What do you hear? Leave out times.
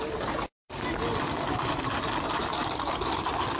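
Noisy street crowd, many voices talking and shouting at once.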